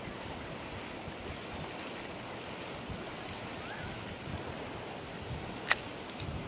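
Steady wind buffeting the microphone over the wash of sea waves against a pier, with a single sharp click about six seconds in.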